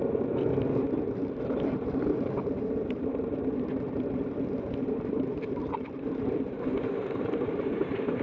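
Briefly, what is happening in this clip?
Suzuki motor scooter's engine running steadily as it rides along at low speed, a constant hum.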